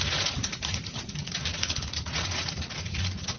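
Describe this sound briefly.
Plastic packet of breading mix crinkling and rustling as the coating is poured and shaken out onto a plate, a fine, dense crackle over a low steady hum.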